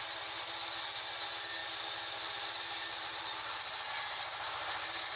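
Large vertical band saw cutting lengthwise through a mahogany log, a steady high-pitched hiss from the running blade.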